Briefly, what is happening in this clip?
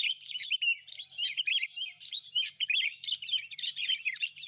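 Sooty-headed bulbuls (kutilang) calling in a dense, unbroken stream of quick chirps and short whistled notes: a bird-trapping lure call meant to draw in other bulbuls.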